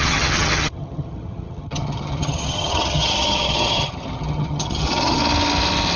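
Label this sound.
angle grinder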